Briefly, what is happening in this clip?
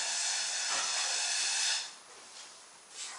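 Air rushing out of an inflated balloon through the bent drinking-straw jets of a homemade balloon-powered helicopter.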